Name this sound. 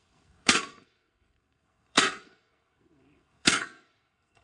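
hammering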